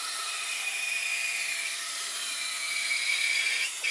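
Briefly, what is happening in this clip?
Bandsaw blade cutting lengthwise through a thick block of walnut, a steady sawing noise.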